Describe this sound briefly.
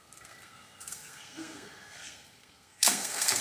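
A monkey splashing in a shallow muddy pond.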